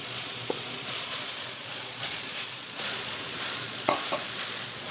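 Kale sizzling in a crowded wok over a gas flame while a wooden spoon stirs it, with a couple of light knocks of the spoon on the pan. The wok holds too much kale for its size, so the greens steam more than they fry.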